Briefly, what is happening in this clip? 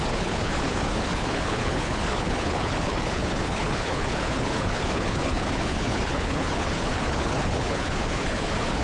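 Steady, even hiss of recording noise from an open microphone, with no other sound on top.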